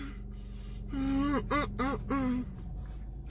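A man making wordless, tuneful 'mmm' sounds of enjoyment while eating a biscuit: one short held note, then a run of short held notes about a second in. A steady low hum runs underneath.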